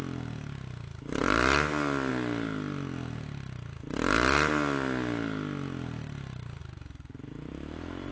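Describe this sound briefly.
Honda CT125's air-cooled single-cylinder engine breathing through a Yoshimura GP-Magnum (Type-Up) full exhaust system, revved while stationary.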